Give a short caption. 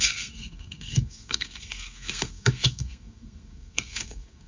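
Tarot cards being dealt and laid down one at a time on a table: a string of irregular soft taps and brief sliding brushes of card on card and on the tabletop.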